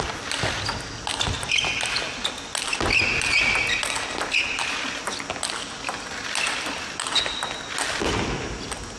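Table tennis rally: the plastic ball clicking sharply off bats and table in quick, irregular succession, with a few harder hits. Several short high squeaks of shoes on the court floor come in between.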